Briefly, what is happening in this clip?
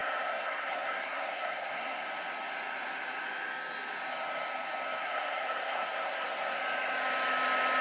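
Electric hot-air drying tool running steadily while drying wet paper.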